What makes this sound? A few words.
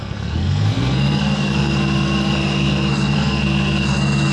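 tractor engine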